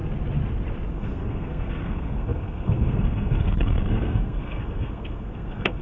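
Road and wind noise of a police patrol car driving at speed, heard through its dash camera. The rumble grows louder about halfway through, and a single sharp click comes near the end.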